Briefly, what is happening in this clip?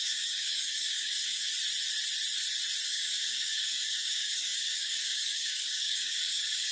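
A steady, high-pitched hissing drone that does not change.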